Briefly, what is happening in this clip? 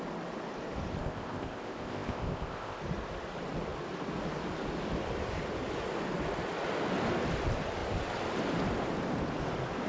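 River water rushing around a drift boat, steadily getting louder as the boat runs into a rapid, with wind buffeting the microphone.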